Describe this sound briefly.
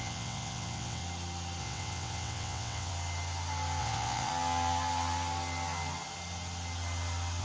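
Small handheld car polisher with a foam pad running against a painted door panel during a fine finishing-polish pass. It is a steady motor hum whose pitch shifts slightly a few times.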